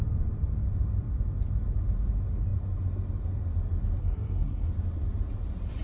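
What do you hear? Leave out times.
Low, steady rumble of a car rolling slowly at low speed, heard from inside the cabin.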